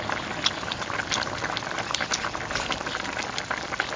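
A wok of spicy fish and pork-intestine stew bubbling on the stove, with a steady stream of small irregular pops.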